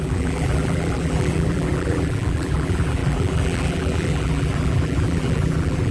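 Steady rumble of heavy street traffic passing close by, with no single vehicle standing out.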